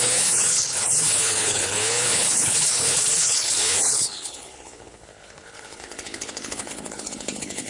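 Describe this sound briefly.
STIHL two-stroke brush cutter with a metal blade running at high speed through long grass.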